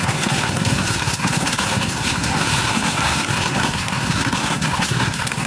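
A small engine running steadily at idle, with a fast, even beat.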